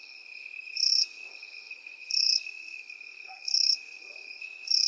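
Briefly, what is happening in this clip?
Crickets and grasshoppers calling in field grass.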